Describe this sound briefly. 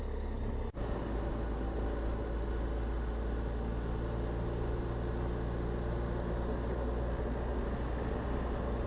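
BMW R1250 GS Adventure's boxer-twin engine running while under way, with steady road and wind noise; the engine note shifts slightly in pitch.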